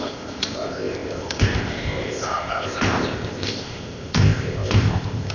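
A basketball bounced on a hardwood gym floor four times, with heavy, echoing thuds, in a free-throw routine at the line. Sharp squeaks or taps and voices are heard around it.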